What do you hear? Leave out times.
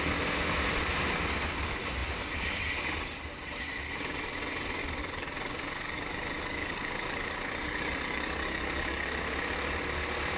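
Four-stroke kart engine at racing speed, heard from on board, its note rising and falling with the throttle, with wind noise rushing over the camera.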